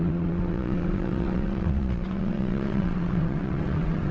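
Chevrolet Spark's 84-horsepower four-cylinder engine droning through its CVT as the car accelerates, heard inside the cabin. The engine note holds a nearly steady pitch while the road speed rises.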